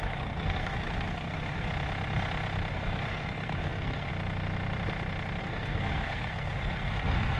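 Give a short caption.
Compact tractor's engine idling steadily.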